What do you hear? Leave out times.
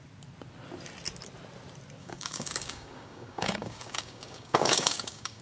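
Footsteps crunching over broken glass and debris.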